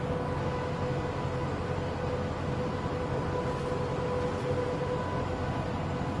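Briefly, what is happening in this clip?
Steady drone of an ambulance running at idle.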